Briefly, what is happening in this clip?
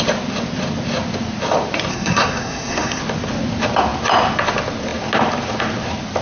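Irregular metallic clicks, clinks and knocks as a motorcycle front brake caliper is handled, slid over the brake disc and worked on with a small tool.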